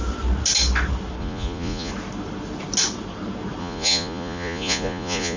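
A quiet room with a few short, sharp clicks now and then, more of them and fainter near the end.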